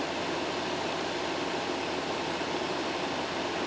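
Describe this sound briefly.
Fire engine running steadily while drafting water from a portable tank through its hard suction hose.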